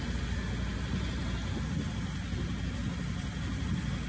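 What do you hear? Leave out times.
Steady low rumble of an amusement-park ride train running along its track.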